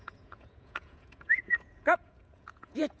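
A dog being walked gives a few short yips: a brief high note about halfway through, then short pitched calls near the end, with small clicks in between.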